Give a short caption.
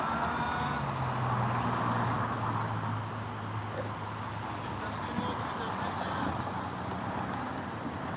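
Road traffic: cars going by, their tyre noise swelling and fading in waves.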